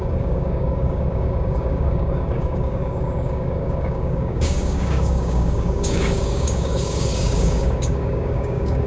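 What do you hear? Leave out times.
Cabin of a Solaris Urbino 18 articulated city bus with its DAF MX11 diesel engine running steadily.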